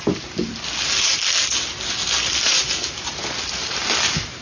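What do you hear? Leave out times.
Plastic wrapping crinkling and tearing as it is pulled open by hand.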